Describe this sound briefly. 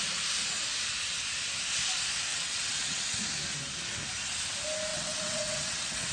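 GWR steam tank locomotive blowing steam from its open cylinder drain cocks: a loud, steady hiss that starts suddenly.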